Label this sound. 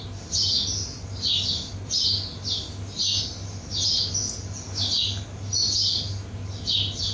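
bird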